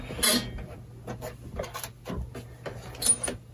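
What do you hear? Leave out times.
Clicks, knocks and scraping of a vintage radio's chassis being worked out of its Bakelite cabinet.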